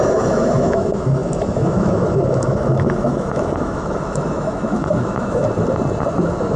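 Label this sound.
scuba bubbles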